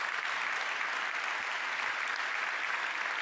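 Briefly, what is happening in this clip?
Audience applauding.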